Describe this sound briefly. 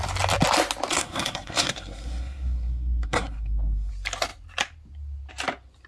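Clear plastic blister packaging crackling and crinkling as it is worked open by hand to free a small diecast model.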